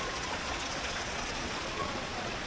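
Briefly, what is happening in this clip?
Small stream running: a steady splash and rush of water trickling over the rocks into a shallow channel.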